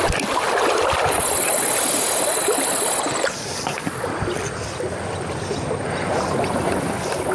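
Shallow creek water running over stones, with a sharp click about half a second in and another about three and a half seconds in.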